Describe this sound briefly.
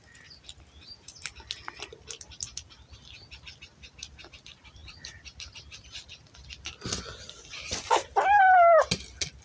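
A kitten chewing on a dead rat, with many faint quick ticks of biting and crunching. Small birds chirp now and then in the background.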